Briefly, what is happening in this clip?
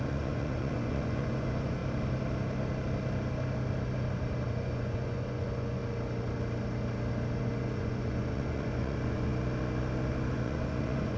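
2007 BMW F650 GS's single-cylinder engine running at a steady, unchanging pitch and level while the motorcycle cruises.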